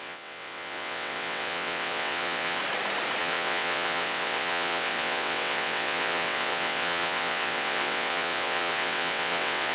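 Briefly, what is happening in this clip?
Steady cabin drone of a Beechcraft Bonanza's piston engine and propeller while taxiing, picked up through the cockpit intercom audio as an even hiss.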